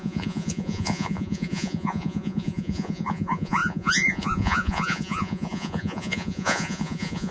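Nursing puppies whimpering: a quick run of short, high, rising-and-falling cries about halfway through, over a fast, steady low pulsing.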